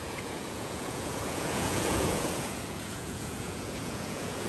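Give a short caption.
Small sea waves breaking and washing up a sandy beach.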